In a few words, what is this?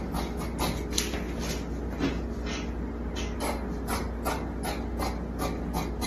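scissors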